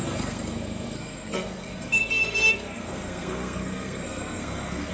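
Steady street traffic noise with a high-pitched vehicle horn giving a short double honk about two seconds in.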